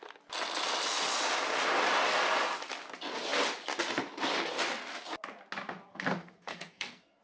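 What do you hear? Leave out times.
Small dry dog kibble pouring out of a paper bag into a plastic storage bin.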